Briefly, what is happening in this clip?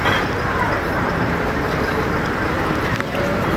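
Steady outdoor street noise with faint voices of people nearby.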